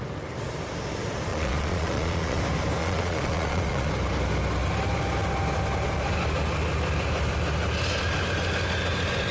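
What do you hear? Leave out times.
JNR Class DE10 V12 diesel-hydraulic locomotive pulling away with a train.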